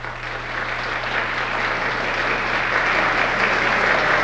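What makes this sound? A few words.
applause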